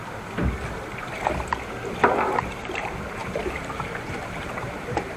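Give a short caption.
Rapids-ride raft riding down a rushing water channel: steady water noise.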